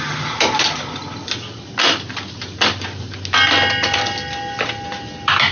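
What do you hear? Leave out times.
Table saw blade winding down after a cut.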